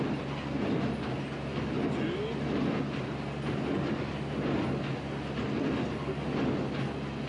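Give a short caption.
Machinery running steadily.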